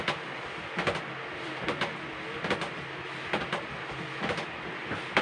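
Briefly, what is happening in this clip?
Marshmallow fondant being kneaded by hand on a metal worktop.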